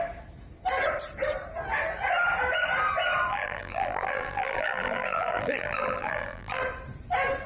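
Dogs barking, a dense run of calls from about a second in until about six seconds, then a few more near the end.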